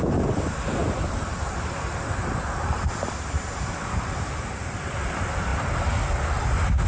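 Steady chorus of summer insects chirping over the field, with wind buffeting the microphone in low gusts just after the start and again near the end.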